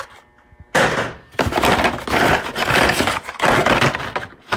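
Hot Wheels blister-pack cards and the cardboard display case rustling and crackling as cards are handled and pulled from the case, loud and dense from about a second in until near the end.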